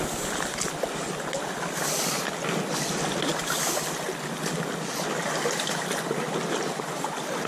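Shallow, fast creek water rippling and burbling close by, with scattered small splashes and ticks.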